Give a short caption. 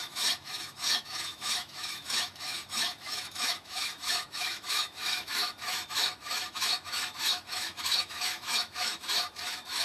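TrailBlazer 24-inch takedown buck saw cutting through a 10-inch log.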